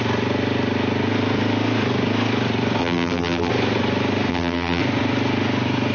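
Motorcycle engine running at a steady pace while the bike is ridden off-road through sand.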